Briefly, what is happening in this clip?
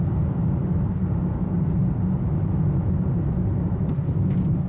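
Steady low rumble of road and engine noise inside the cabin of a car moving in freeway traffic.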